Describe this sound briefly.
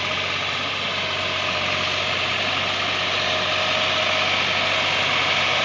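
Massey Ferguson 260 tractor's three-cylinder diesel engine running steadily while hauling a heavily loaded sugarcane trolley.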